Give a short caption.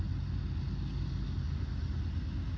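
Lead BNSF diesel locomotives of a heavy freight train approaching: a deep engine rumble growing steadily louder.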